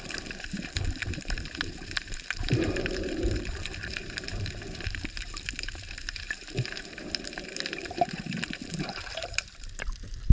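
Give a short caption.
Underwater sound from a moving camera: muffled water sloshing and rumbling in uneven surges, with a faint steady high whine underneath.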